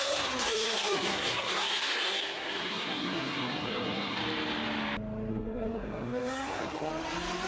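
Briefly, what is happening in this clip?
Straight-piped Ferrari F430 V8 exhaust, very loud, accelerating hard through the gears: its pitch climbs and drops back at each upshift, over two separate pulls.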